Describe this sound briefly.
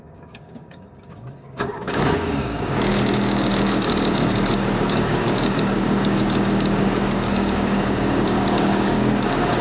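Lorry's diesel engine running with a steady low hum, its pitch shifting a few times.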